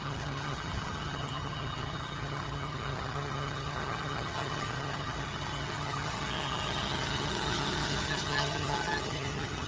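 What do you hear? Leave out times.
Motorcycle engines running at low speed in congested street traffic, a steady low hum under general road noise.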